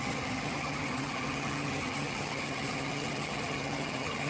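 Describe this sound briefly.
JCB 205 tracked excavator's diesel engine running steadily, a constant droning hum with a steady low tone, as it works its boom and bucket.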